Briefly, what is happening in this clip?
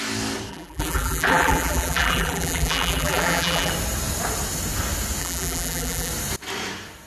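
Compressed air hissing steadily through the test hose and fittings on a Framo cargo pump during a pressure leak test.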